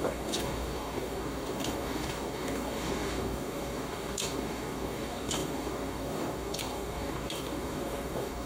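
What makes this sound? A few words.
chewing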